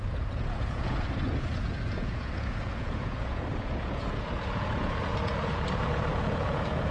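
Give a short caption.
Vintage Fordson tractor engine running steadily under load as it pulls a plough, with a faint mix of voices.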